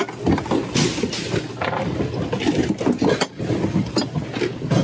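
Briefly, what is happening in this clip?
Ceramic dishes and figurines clinking and knocking against each other in a plastic tote as hands rummage through them, in a run of irregular sharp clinks.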